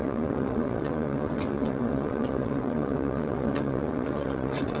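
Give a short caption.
Steady low hum of room noise, with scattered faint clicks and rustles as a flat iron is clamped and drawn through hair.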